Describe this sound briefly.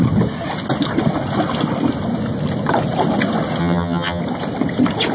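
Steady wind and water noise around a small fishing boat at sea, with a few scattered light clicks.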